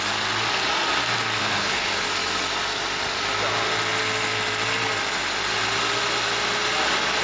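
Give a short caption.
Santana (Suzuki SJ) 4x4's engine running at low revs as it crawls through a deep rut off-road, its pitch rising and falling gently with the throttle.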